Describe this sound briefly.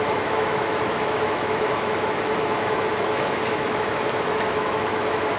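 Steady machine hum of running fans, with a constant mid-pitched tone held throughout.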